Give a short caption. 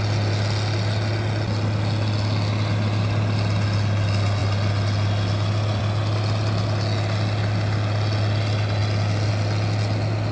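Steady, unchanging low machine hum with one strong low tone.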